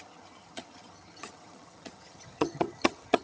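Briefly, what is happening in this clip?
Sharp knocks of wood on wood as the boards of a flat-pack National beehive super are tapped together at the joints.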